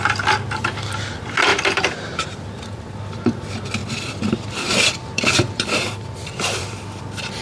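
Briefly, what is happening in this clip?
Irregular scraping, rubbing and clicking of hands and tools on a pool pump's plastic housing and metal band clamp, as the clamp joining the pump's two housing halves is snugged down.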